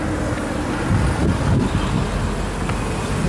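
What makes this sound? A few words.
traffic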